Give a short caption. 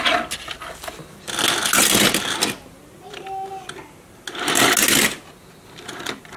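Die-cast metal toy cars rolled along a hard tabletop and set down in a row.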